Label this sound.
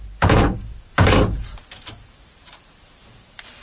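tape measure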